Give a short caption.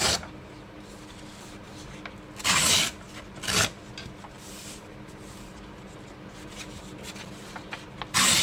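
Watercolor paper being torn along the edge of a steel ruler.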